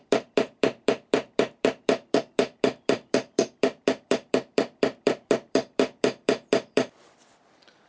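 Small hammer striking metal in a fast, even rhythm of about four blows a second, peening over the nails used as rivets to pin the wooden handle scales to the knife's tang. The blows stop shortly before the end.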